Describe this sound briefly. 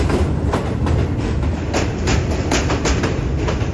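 R42 subway train running past on an elevated steel structure.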